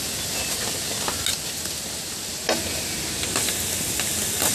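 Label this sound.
pan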